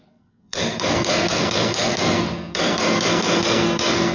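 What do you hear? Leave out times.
Hammer tapping steel pins through a stack of metal plates held in a bench vise, setting the pins flush, in short bursts of quick metallic strikes.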